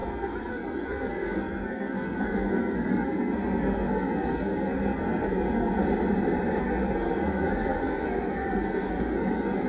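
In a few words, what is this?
freight train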